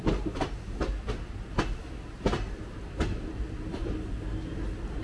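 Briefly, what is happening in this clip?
Northern Railway local train coaches rolling past at close range: a steady rumble with the clickety-clack of wheels over rail joints.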